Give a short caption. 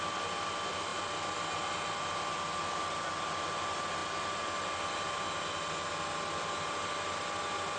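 Cabin noise of a Bell 427 twin-turboshaft helicopter in flight: engines and rotors running steadily, a strong high whine over a dense rushing noise.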